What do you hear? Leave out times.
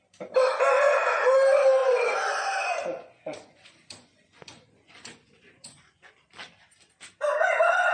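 Aseel roosters crowing.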